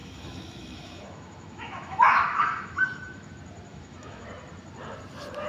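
A dog barking a few quick times about two seconds in, over faint background noise.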